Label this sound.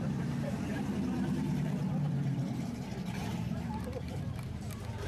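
car engine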